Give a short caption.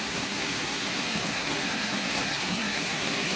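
Corn flakes processing line running: a steady mechanical din of motors, fans and conveyors, with a faint steady high whine.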